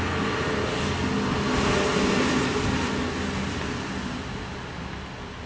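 Steady low rumble of a motor vehicle with hiss over it, a little louder about two seconds in and fading away toward the end.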